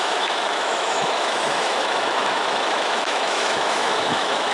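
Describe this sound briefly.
Class 172 Turbostar diesel multiple unit approaching in the distance: a steady engine-and-rail noise with a held hum, growing slowly louder.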